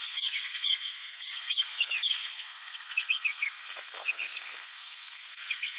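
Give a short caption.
White-backed stilts calling.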